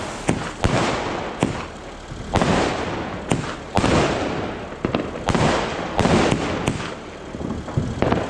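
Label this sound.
fireworks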